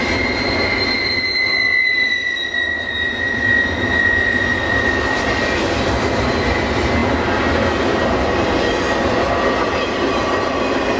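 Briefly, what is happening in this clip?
Cold steel wheels of a double-stack container train rolling on welded rail: a loud, steady rushing rumble.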